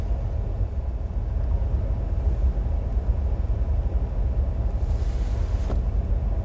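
Low steady rumble of a car heard from inside the cabin, as of the engine idling. A short soft hiss comes about four and a half seconds in, ending in a faint click.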